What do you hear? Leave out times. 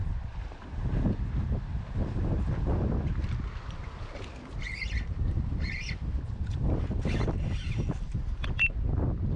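Wind buffeting the microphone, a steady low rumble in gusts.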